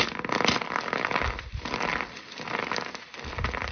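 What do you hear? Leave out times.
Hands pressing and rubbing dry soap crumbs and baking soda powder, giving soft, scattered crunches and rustles.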